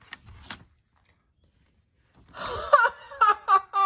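Soft paper rustle of a book page being turned, then from about halfway in a child's voice doing a villain's evil laugh, "mwahaha": a few short bursts ending in one long falling "haaa".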